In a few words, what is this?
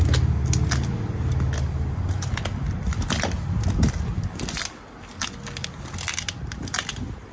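footsteps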